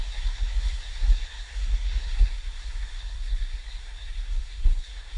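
Wind buffeting the microphone in uneven gusts, over the faint steady wash of small surf breaking on a stony beach.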